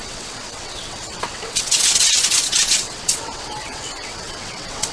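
Soft rustling and light scraping as raw burger patties are handled and laid on a smoker's wire racks, loudest in a short flurry about two to three seconds in, over a steady background hiss with a faint high steady tone.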